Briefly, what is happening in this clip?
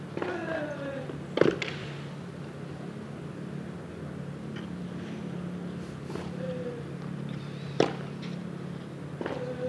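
Tennis rally on a clay court.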